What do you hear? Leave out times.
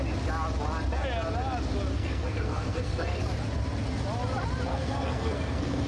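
A pack of dirt late models running their 602 crate V8 engines at slow pace under caution, a steady deep engine rumble as the field lines up double file, with people's voices over it.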